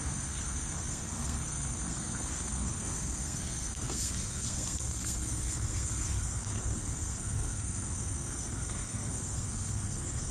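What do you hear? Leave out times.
Steady high-pitched chorus of insects, continuous throughout, over a low rumble, with a few faint clicks.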